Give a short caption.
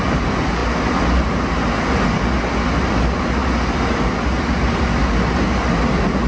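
Interior running noise of a JR East E233-7000 series electric train moving at steady speed: an even rumble of the wheels on the rails with a constant low hum.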